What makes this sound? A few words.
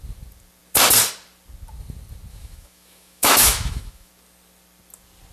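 brad nailer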